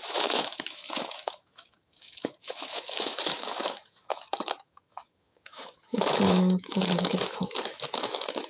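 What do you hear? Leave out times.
Crinkling and rustling of a shiny plastic packet of banslochan as it is handled and opened, in irregular bursts with short pauses between them.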